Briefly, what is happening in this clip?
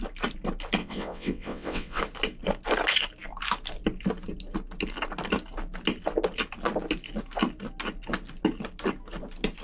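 Close-miked chewing of spicy braised seafood.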